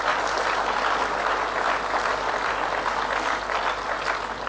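An audience applauding, with many hands clapping at a steady level.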